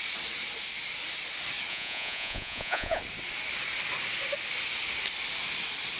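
Car wash high-pressure spray gun hissing steadily as its water jet runs. A couple of brief knocks come about two and a half seconds in.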